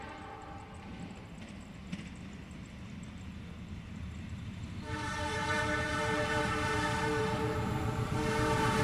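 Diesel passenger train locomotive approaching and sounding its horn: a blast of about two seconds right at the start, then a longer, louder blast from about halfway in that is still going at the end, over the train's running rumble, which grows louder as it nears.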